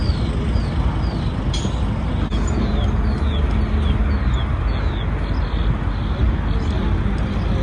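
Scania R-series truck's diesel engine running steadily with a deep rumble. Two runs of high, falling chirps repeat about twice a second over it, one at the start and one in the middle.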